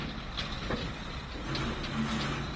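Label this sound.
truck engine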